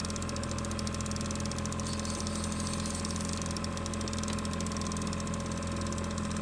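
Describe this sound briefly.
Boat's outboard motor idling steadily, a constant low hum.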